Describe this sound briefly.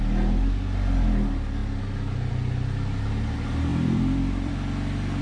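A MINI's engine starting.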